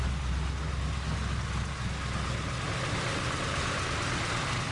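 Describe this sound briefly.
C4 Corvette's V8 engine idling steadily, warming up after a new dual-core radiator was fitted so the cooling system can be checked for leaks.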